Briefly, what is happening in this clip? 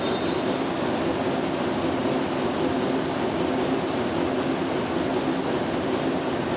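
Zipper-tape needle loom running at speed: a steady, fast mechanical clatter that never changes in level.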